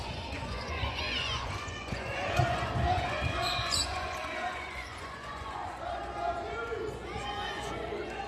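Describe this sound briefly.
Basketballs bouncing on a hardwood gym floor, repeated low thumps, under the chatter of players' and spectators' voices echoing in the gymnasium.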